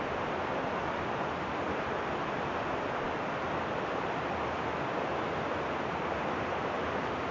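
Shallow creek pouring over a low rocky ledge, a steady, even rush of white water.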